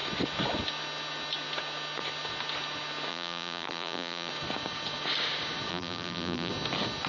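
Scattered small clicks and taps of hands working at the wing-to-fuselage joint of a small fixed-wing UAV, over a steady low hum that stops about five and a half seconds in.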